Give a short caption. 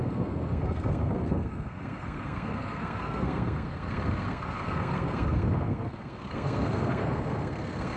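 Fire truck engine running at a steady idle, with wind rumbling on the microphone.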